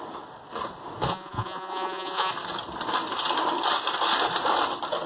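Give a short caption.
Magic: The Gathering cards being leafed through and handled: dry flicks and slides of card against card.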